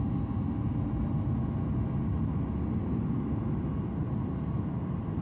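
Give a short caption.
Steady drone of a Boeing 737-800's CFM56 jet engines and airflow, heard inside the passenger cabin in flight: a deep rumble with a few faint steady whines above it.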